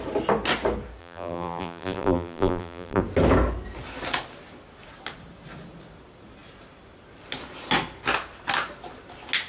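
Gaming headset being unpacked from its cardboard box, paper and plastic wrapping: scattered knocks, scrapes and rustles, the loudest about three and a half seconds in. After a quieter stretch, a quick run of sharp clicks and rustles comes near the end.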